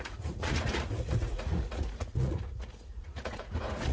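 Handling of a cardboard parts box and its packaging: scattered rustles and knocks, the loudest about half a second in.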